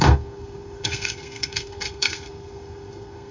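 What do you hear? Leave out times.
Scissors and dressmaking pins handled on a cutting mat.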